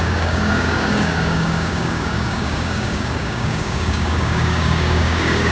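Steady low hum and hiss of street-stall background noise, with no distinct event standing out.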